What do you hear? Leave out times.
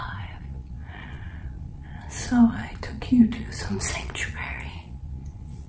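A woman whispering softly into a close microphone, with a steady low hum underneath.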